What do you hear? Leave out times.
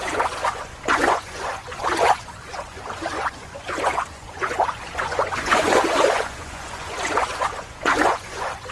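Water sloshing and splashing in irregular surges, as a rubber toy fish is swished about in a plastic tub of water.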